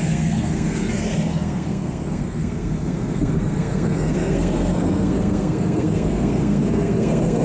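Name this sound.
vehicle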